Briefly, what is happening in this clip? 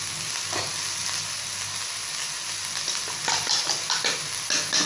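Chopped onion, carrot, green chilli and beans frying in oil and ghee on a flat pan.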